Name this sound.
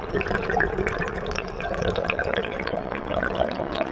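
water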